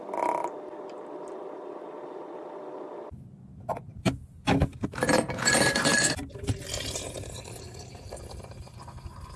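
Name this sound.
glass pitcher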